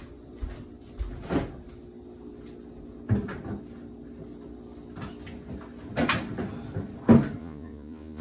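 Kitchen cupboard doors being opened and shut off-camera: a series of wooden knocks and clunks, about four louder ones, the loudest near the end, over a steady low hum.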